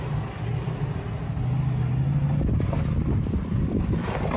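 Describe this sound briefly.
Nissan Xterra's engine running at low speed as the SUV crawls up bare sandstone, a steady low hum under wind buffeting the microphone.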